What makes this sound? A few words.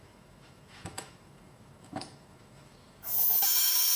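milling machine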